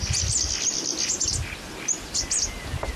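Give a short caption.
Small songbirds chirping.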